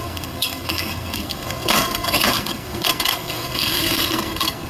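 Hard plastic Lego pieces clicking and knocking as a hand handles the models: a scatter of sharp clicks, the loudest about two seconds in.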